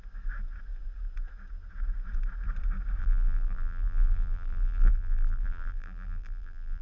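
Downhill mountain bike riding over rough trail: a steady deep rumble with tyre noise and frequent clicks and rattles from the bike, and one sharp knock about five seconds in.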